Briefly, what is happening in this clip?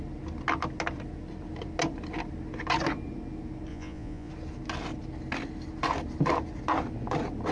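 Plastic parts of an anchor bolt setter, a red ABS slider and its blue base, being twisted and pulled off the top of a concrete foundation wall: a string of sharp clicks and taps.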